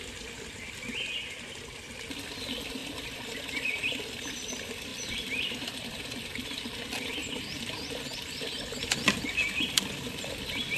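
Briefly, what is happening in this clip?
Small stream trickling steadily, with birds chirping in short repeated calls.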